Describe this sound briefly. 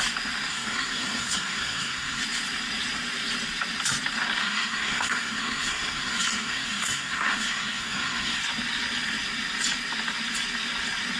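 Espresso machine steam wand steaming milk in a stainless steel pitcher.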